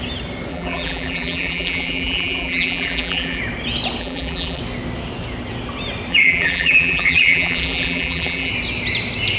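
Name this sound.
bird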